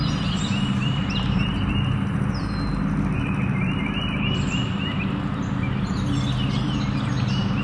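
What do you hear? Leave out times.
Birds chirping, one of them repeating a short trill several times, over a steady low engine-like hum.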